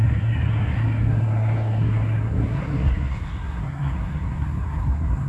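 A steady low machine hum, easing slightly about halfway through.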